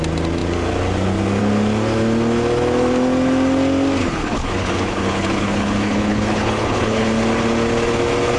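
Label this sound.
car engine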